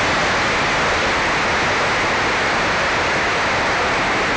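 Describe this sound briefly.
Loud, steady rushing noise of airflow and propeller picked up by the onboard Mobius mini camera's microphone on a Mini Talon RC plane in flight, with no clear motor whine standing out.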